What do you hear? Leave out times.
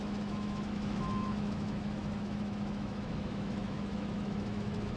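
John Deere STS combines running in a soybean field: steady engine and threshing noise.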